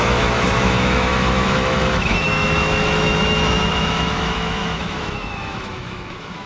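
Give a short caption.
Stealth B7 race car's V8 engine heard from onboard at full speed, pitch climbing under acceleration.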